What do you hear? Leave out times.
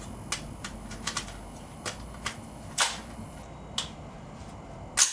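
A run of about a dozen sharp clicks and clacks at irregular intervals.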